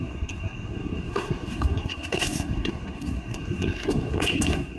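Tennis ball struck by rackets in a rally on an outdoor hard court: a few sharp hits, the loudest one close by about four seconds in. A low rumble runs underneath.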